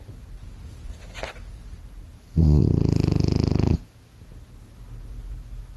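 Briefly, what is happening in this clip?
A sleeping bulldog snoring.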